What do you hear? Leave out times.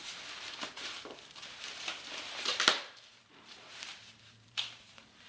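Rustling and crinkling of a collapsible photo reflector's silver and black fabric as its spring frame is twisted and folded down.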